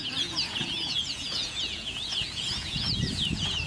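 Several caged songbirds singing at once, with rapid chirping and trilling phrases overlapping without a break. A few low thumps come about three seconds in.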